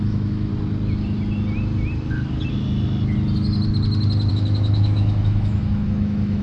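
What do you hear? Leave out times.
Birds chirping now and then in short calls.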